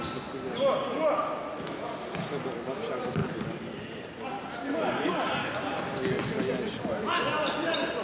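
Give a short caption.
Futsal game sounds in a large sports hall: players' shouts and calls echoing, with sharp thuds of the ball being kicked and bouncing on the wooden floor.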